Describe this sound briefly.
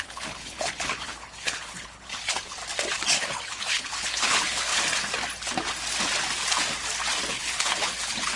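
A dog pawing and stamping in the water of a plastic kiddie pool, splashing and sloshing continuously.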